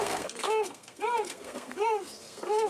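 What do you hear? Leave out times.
Domestic pigeons cooing.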